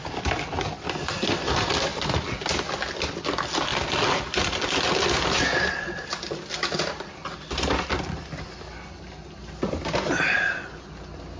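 Close-up crinkling and rustling of plastic ration packets, with many small clicks and taps as they are handled, loudest about five and a half seconds in; one more short burst of rustling near eleven seconds, then it goes quiet.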